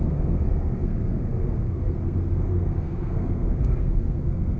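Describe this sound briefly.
2016 VW Golf VII GTI Performance's 2.0-litre turbocharged four-cylinder running at light, steady cruise, mixed with road and tyre rumble. The engine note shifts slightly in pitch as the car eases off and picks up speed.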